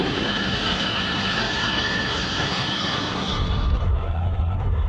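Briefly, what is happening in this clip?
Jet aircraft engine noise.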